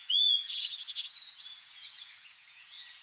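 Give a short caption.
Forest birdsong: several small birds chirping and whistling in bursts.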